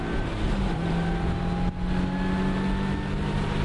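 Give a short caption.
Mitsubishi Lancer Evolution VI Tommi Mäkinen Edition's turbocharged 2.0-litre four-cylinder driven hard on track.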